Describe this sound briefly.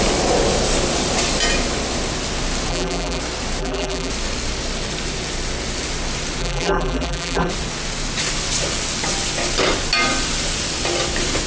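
Chicken and mushrooms sizzling in oil in a stainless steel wok while being stirred with a wooden spatula.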